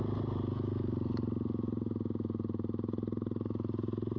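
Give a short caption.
Kymco Mongoose 90 mini ATV's small single-cylinder four-stroke engine running at a steady, even speed.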